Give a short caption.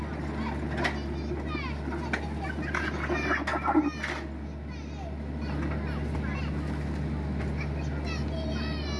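Mini excavator's diesel engine running steadily while its bucket pries up and breaks slabs of concrete road surface.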